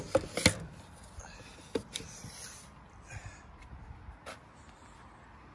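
Charging connector of an Ionity rapid charger being pushed back into its holster on the charger: a cluster of hard plastic clunks and knocks in the first second, then a few light clicks over low background noise.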